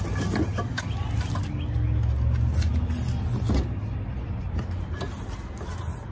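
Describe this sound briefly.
Metal trellis cross-brace tubes knocking and clinking as they are handled, fitted together and laid down on cardboard: a few scattered knocks.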